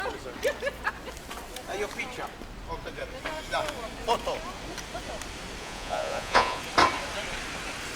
Porto Moniz, bus stop - taxi driver
taxi driver showing off the trunk of his car - decorated with pictures, badges, pendants and other stuff.
Porto Moniz, Portugal, 8 May 2015